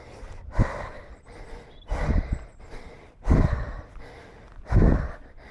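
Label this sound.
breathing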